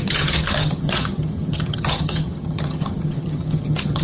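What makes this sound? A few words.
card pack wrapper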